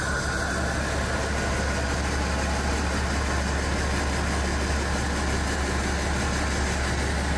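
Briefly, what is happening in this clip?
International DT466E 7.6-litre turbocharged inline-six diesel idling steadily on an engine test stand during a test run, with a steady high whine over the engine.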